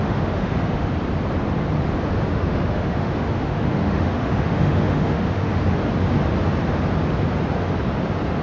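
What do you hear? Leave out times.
Steady rush of sea waves and wind, swelling and easing slightly, with a low steady hum underneath.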